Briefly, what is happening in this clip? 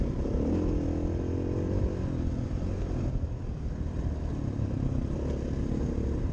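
Motorcycle engine of the bike being ridden, heard close up, running continuously on a gravel trail.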